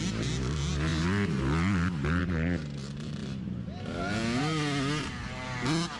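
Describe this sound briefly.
Youth dirt bike engines revving as riders pass one after another, the pitch rising and falling with each blip of the throttle.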